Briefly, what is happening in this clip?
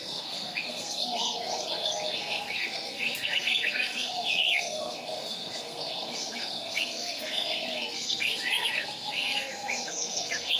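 Songbirds chirping and calling without a break.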